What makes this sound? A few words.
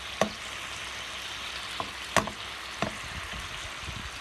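frying pan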